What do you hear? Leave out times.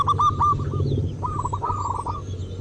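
Zebra dove (perkutut) cooing.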